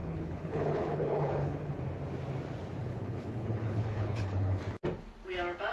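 Cable-hauled airport people-mover shuttle pulling into its platform: a steady low mechanical hum whose tones shift in pitch as it comes in, with a swell of rushing noise about a second in. After a cut near the end, voices inside the car.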